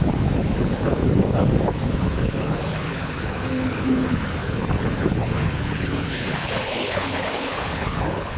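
Wind buffeting the microphone over the wash of ocean surf, with the drone of distant racing outboard engines coming and going. A brighter rush of surf swells about six and a half seconds in.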